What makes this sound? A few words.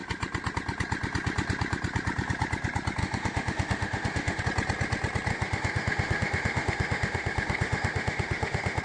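engine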